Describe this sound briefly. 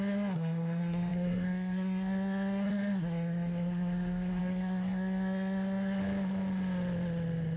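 Martini MK39 Formula 3 car's engine heard from the cockpit, accelerating hard through the gears: the note climbs and drops sharply at each upshift.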